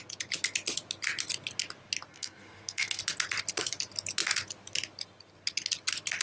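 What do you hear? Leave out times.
Fast typing on an Apple computer keyboard: a quick, uneven stream of key clicks, broken by a few short pauses.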